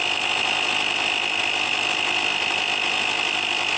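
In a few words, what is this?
tire inflator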